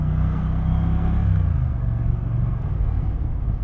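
Triumph Thruxton R's 1200 cc parallel-twin engine running under way, heard from on the bike. The engine note is steady, then drops in pitch about one and a half seconds in as the revs fall, and holds lower.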